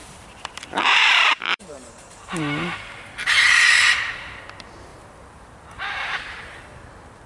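Scarlet macaws squawking: three loud, harsh calls about a second and a half, three and a half and six seconds in, with a shorter, lower call between the first two.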